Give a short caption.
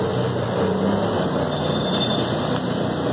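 Skoda Superb's engine idling steadily while HHO gas is fed into its intake to burn off carbon deposits.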